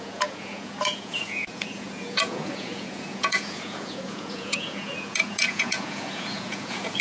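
Irregular light metallic clicks and clinks, about eight or nine sharp ones over several seconds, as metal parts are handled on the supercharger housing.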